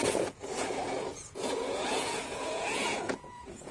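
Axial SCX10 RC scale crawler's small electric motor and gearbox whining in short bursts, the pitch rising and falling with the throttle, with brief pauses, as the truck crawls up a steep clay bank.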